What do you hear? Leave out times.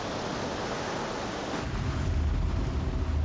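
Rumbling sea noise, a dense low rush of water with no clear rhythm. It changes abruptly several times.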